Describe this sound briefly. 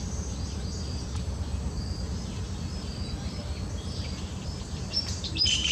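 Steady high insect chirring in woodland.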